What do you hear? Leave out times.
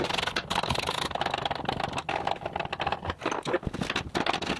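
Hand tools clicking and scraping on metal bolts and brackets, a dense, irregular clatter as the sport bar's mounting bolts are undone in a pickup bed.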